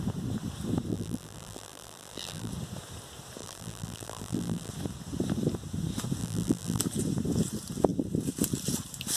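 Wind buffeting a phone's microphone in irregular low rumbles, with footsteps through grass and dry leaves and a few brief crisp rustles near the end.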